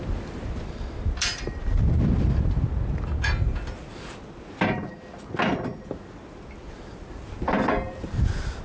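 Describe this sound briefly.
Irregular metal clanks and knocks as the steel bars and rails of a creep feeder frame are handled and shifted, with softer bumps between the sharper strikes.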